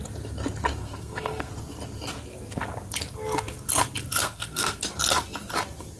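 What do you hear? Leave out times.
A person eating rice and chicken curry by hand close to the microphone.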